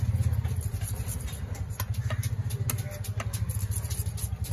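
An engine idling steadily close by, with a fast, even low putter. Over it come scattered sharp clicks and scrapes of a knife working along a seer fish on a wooden chopping block.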